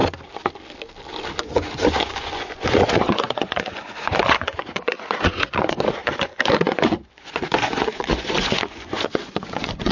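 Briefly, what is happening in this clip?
Sheets of newspaper rustling and crackling as they are handled close by, with a few sharp knocks.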